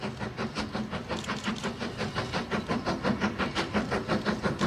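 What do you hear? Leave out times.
LMS Stanier Class 8F 2-8-0 steam locomotive No. 48624, a two-cylinder engine, working hard with a freight train: a quick, even beat of exhaust chuffs that grows louder as it approaches.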